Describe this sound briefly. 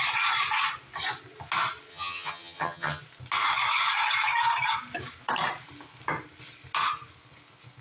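Prawn masala stirred in a frying pan with a cooking utensil.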